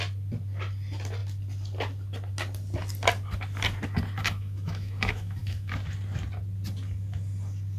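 Rough collie puppy gnawing a rawhide bone, chewing to ease his teething: irregular crunching, clicking bites, loudest a little under three and a half seconds in and thinning out near the end. A steady low hum runs underneath.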